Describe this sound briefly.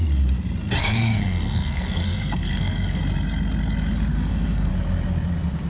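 Bass boat's outboard motor idling steadily.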